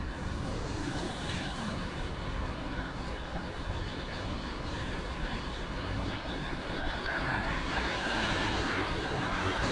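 Steady city street traffic on a wet road: an even hiss and rumble of passing cars, with a vehicle passing louder near the end.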